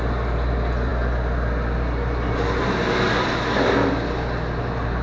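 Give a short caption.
Commercial stainless-steel restaurant dishwasher running its wash cycle: a steady pump hum under the rush of water spraying inside the closed hood.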